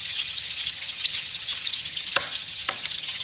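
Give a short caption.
Sliced red onion, carrot and garlic sizzling in oil in a non-stick wok, with a metal spatula stirring and tapping against the pan.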